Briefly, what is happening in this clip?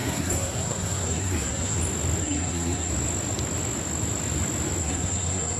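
Steady, high-pitched insect drone, one unbroken tone.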